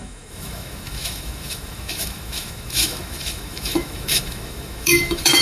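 Dishes clinking: faint scattered ticks, then two sharp, ringing clinks of glass or ceramic knocking together near the end.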